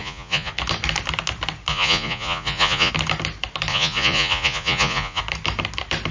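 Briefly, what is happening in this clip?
Continuous fast typing on an AULA F3032 gasket-mount mechanical keyboard with pre-lubed AULA tactile switches and transparent PC keycaps: a dense run of solid-sounding keystrokes.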